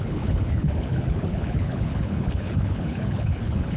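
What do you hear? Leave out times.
River ambience: a low rumble of flowing water and wind under a steady high-pitched tone.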